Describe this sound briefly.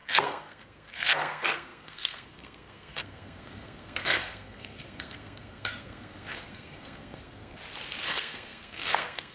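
Chef's knife chopping green onion stalks on a wooden cutting board.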